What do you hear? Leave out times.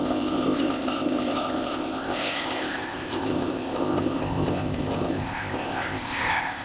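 Pulian JWS 260 stainless-steel processing machine running with a rattling mechanical sound while dried plant material is fed into its hopper.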